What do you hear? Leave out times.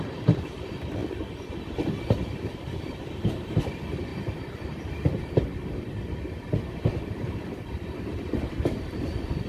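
Passenger train coaches running over the rails, heard from the coach door: a steady rumble with frequent sharp clicks of the wheels over the track.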